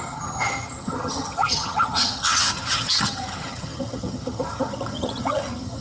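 Newly hatched ducklings peeping: short, faint rising peeps scattered through, under rustling of nest bedding as a hand works beneath the sitting mother. About one and a half to three seconds in comes a burst of loud rustling and scraping.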